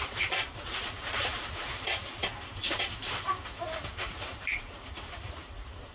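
A handful of sharp, separate clicks and light knocks from the play pen's metal poles and connectors being handled and fitted together, the loudest about half a second in.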